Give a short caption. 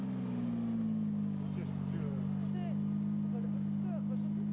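Off-road SUV's engine revving hard under load while the vehicle is stuck nose-down in a muddy rut.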